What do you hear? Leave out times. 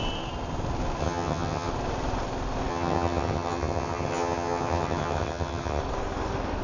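Motorcycle being ridden on the road: steady engine and road noise under a heavy wind rush.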